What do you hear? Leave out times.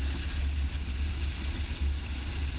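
Wind buffeting the microphone in a heavy, steady rumble, over the even hiss of a snowboard gliding across ice.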